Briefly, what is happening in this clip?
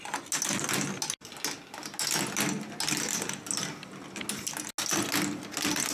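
K'nex ball machine running: plastic balls clattering and rattling through plastic rod-and-connector tracks and lifts, a fast, irregular run of clicks and knocks.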